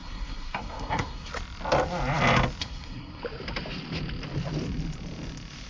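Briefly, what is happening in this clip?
Scattered knocks, clunks and scrapes of fishing gear and a landing net against the boat while a fish is brought aboard.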